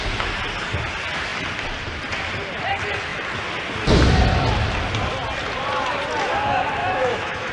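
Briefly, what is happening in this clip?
Ice hockey rink sound from game footage.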